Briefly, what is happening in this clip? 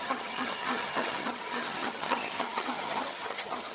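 Steam locomotive pulling a train away.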